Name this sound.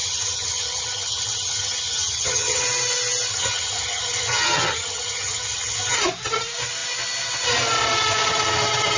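cutter motor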